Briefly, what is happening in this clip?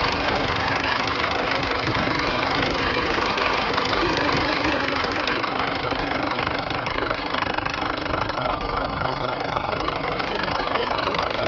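John Deere 6400 tractor's turbocharged four-cylinder diesel engine running steadily, heard up close at the engine bay.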